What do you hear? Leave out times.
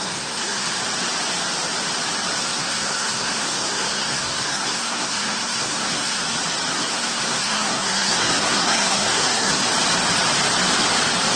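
Several hand-held bamboo tube fireworks (tezutsu hanabi) burning at once.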